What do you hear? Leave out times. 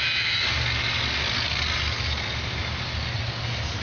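Rotary polisher with an 8-inch Turbobuff compound pad running, a steady high whine of several tones as it buffs compound on a surface wet-sanded to 3000 grit.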